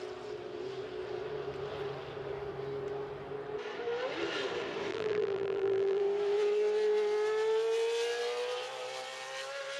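Historic Formula One car engines at high revs. One car's note dips, then climbs steadily as it accelerates out of the corner. Near the end another car's engine takes over with a quick sweep in pitch.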